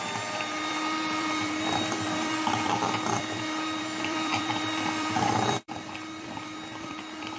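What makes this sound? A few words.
hand mixer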